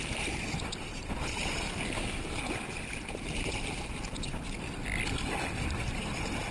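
Kayak paddle strokes, the double-bladed paddle dipping and splashing in choppy sea water in a steady rhythm. A single sharp click just under three and a half seconds in.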